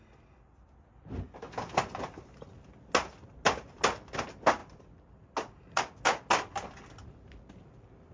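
A run of about a dozen sharp cracks and knocks as a Petrobond sand mould is broken open around a freshly poured aluminium bronze casting. They come in quick succession and stop about six and a half seconds in.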